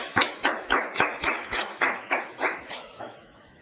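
Hands clapping: a short round of evenly spaced claps, about four a second, that dies away about three seconds in.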